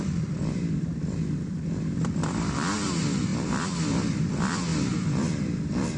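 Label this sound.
motorcycle engine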